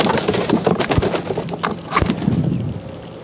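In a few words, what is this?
chicken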